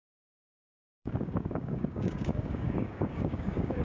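Dead silence for about a second, then wind buffeting the microphone begins abruptly: a loud, gusting rumble that stays strongest in the low end.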